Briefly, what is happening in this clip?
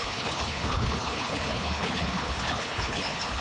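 On30-scale model steam locomotive and coaches running along the layout track: a steady rolling rumble of wheels and motor, with a few brief clicks.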